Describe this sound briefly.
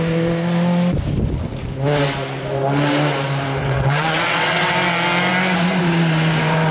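Competition cars' engines running hard at high revs, climbing a wet hill-climb course. The note breaks off and picks up again several times.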